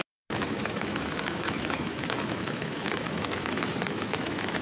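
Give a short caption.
Rain falling.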